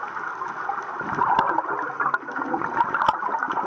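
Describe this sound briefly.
Scuba divers' regulator breathing heard underwater.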